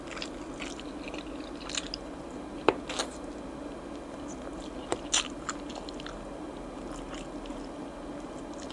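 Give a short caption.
Close-up eating sounds of oven-roasted chicken wings being bitten and chewed: scattered crisp crunches and wet mouth clicks.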